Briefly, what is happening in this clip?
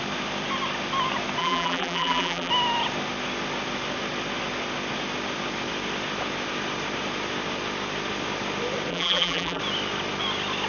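Birds calling in short chirping phrases.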